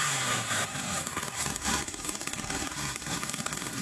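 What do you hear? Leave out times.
Kawasaki 24cc two-stroke brush-cutter engine pull-started.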